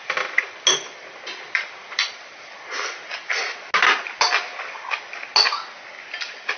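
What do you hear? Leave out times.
Metal spoon and chopsticks clinking and scraping against a ceramic bowl while rice is scooped and eaten: irregular short clicks.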